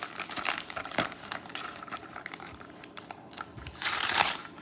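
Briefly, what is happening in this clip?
Crinkly plastic blind-bag packet crackling as it is handled.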